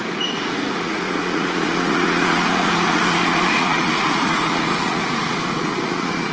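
A motor vehicle passing on a nearby road: a steady engine hum and tyre noise that swells about a third of the way in and then slowly fades.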